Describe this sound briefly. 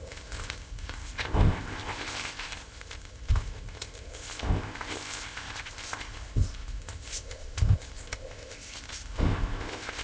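Semi-dyed gym chalk being squeezed and crumbled by gloved hands: a dry, soft crunching and crumbling.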